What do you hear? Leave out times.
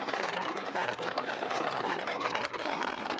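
Steady rushing noise of a moving passenger train heard from an open carriage window, with wind buffeting the microphone.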